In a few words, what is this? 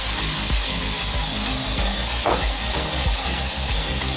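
faucet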